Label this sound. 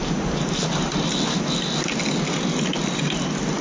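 water splashing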